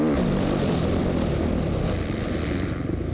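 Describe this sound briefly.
Motocross dirt bike engine heard loud and close from on the bike.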